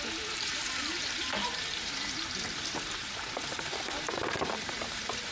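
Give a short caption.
Sausages sizzling in a ridged grill pan on a portable gas camp stove, a steady hiss.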